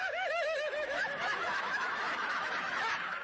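Live studio audience laughing. A single rhythmic ha-ha-ha stands out at first, then the laughter spreads into a broad wave from the crowd that eases off near the end.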